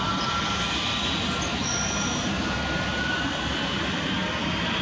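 Airbus A320neo's Pratt & Whitney geared turbofan engines running at takeoff power as it starts its takeoff roll, heard from a distance as a steady rushing hum.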